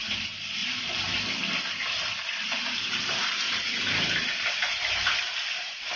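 Whole bisugo (threadfin bream) sizzling and crackling in hot cooking oil in a frying pan, a steady hiss with fine spattering crackles as the fish go in.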